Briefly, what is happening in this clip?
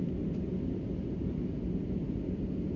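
Steady, deep cabin drone of an airliner in flight, the engines and rushing airflow heard from inside the cabin at a window seat.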